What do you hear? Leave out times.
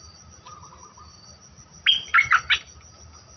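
A bulbul (merbah) singing in short bursts of rapid, chirpy notes: five phrases.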